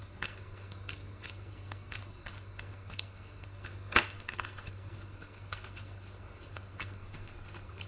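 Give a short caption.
A deck of tarot cards being shuffled by hand: a quick, uneven run of card clicks and flicks.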